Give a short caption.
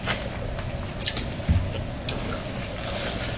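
Close-miked chewing of crunchy fried chicken wing skin: scattered crisp crunches and mouth clicks over a steady low hum.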